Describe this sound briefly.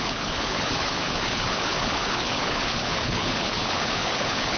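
Heavy hurricane rain pouring steadily, a dense even hiss.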